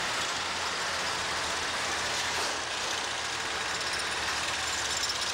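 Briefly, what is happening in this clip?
Diesel tipper truck engines running amid steady, loud construction-site machinery noise.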